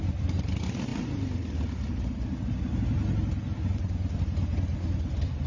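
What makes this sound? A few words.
motorcycle engine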